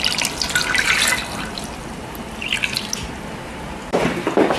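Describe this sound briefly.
Beef broth poured from a metal cup into a cast-iron pot.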